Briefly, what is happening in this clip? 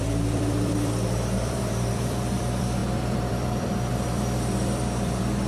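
Powercity diesel generator set running steadily while being tested on a load bank.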